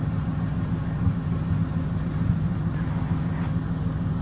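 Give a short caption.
Fire truck engine idling: a steady, unbroken engine drone with a constant low hum.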